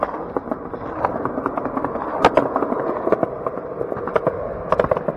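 Skateboard wheels rolling fast over a concrete sidewalk: a steady rough rumble broken by many sharp clicks and knocks, the loudest about two and a half seconds in.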